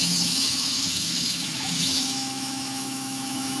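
CNC gantry mill's spindle running at 8,000 RPM while its end mill slots a groove in an aluminum plate, under a steady hiss of air-blast mist coolant, with a steady hum of several even tones beneath.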